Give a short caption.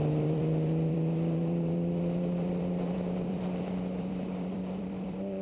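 Porsche Cayman flat-six through a GMG World Challenge cat-back sport exhaust, accelerating under load.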